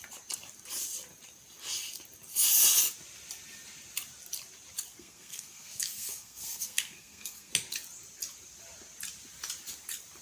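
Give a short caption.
A person eating Maggi instant noodles: wet chewing and short mouth clicks throughout.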